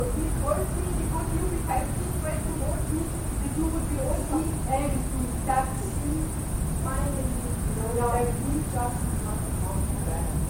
one minute for this corner: Kersnikova ulica